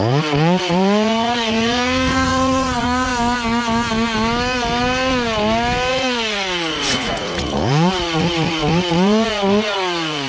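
Two-stroke chainsaw engine revving: it winds up and holds high, drops away about six and a half seconds in, revs up again, then winds down and cuts off abruptly near the end.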